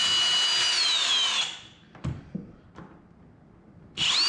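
Cordless drill driving screws into a kayak's plastic deck, in two runs: the motor whines at a steady pitch for about two seconds and drops in pitch as the trigger is let go, a few light clicks follow, and a second run starts near the end.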